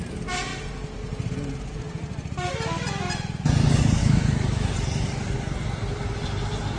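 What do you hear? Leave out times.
Highway traffic: heavy diesel vehicles and motorcycles running and passing, with a vehicle horn tooting now and then.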